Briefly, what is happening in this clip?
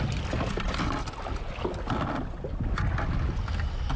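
Wind buffeting the microphone as a steady low rumble, with choppy sea water slapping and splashing against the jet ski's hull in many short, sharp splashes.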